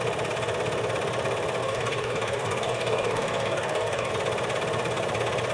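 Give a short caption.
8mm film projector running: a steady mechanical whir and clatter that does not change.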